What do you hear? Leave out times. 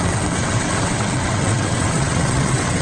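Steady low drone of a helicopter's engine and rotor, heard from aboard the aircraft, with no change or blast through it.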